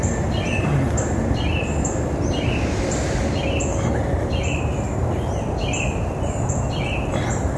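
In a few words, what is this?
bird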